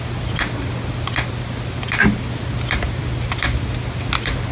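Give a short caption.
Brush tip of a Stampin' Write marker flicked against its cap to spatter ink onto card.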